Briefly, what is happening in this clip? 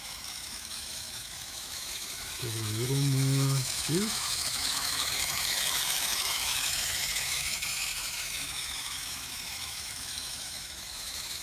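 Playcraft model locomotive running around a small loop of track: its electric motor and gearing making a steady mechanical whirr that swells and fades as it circles.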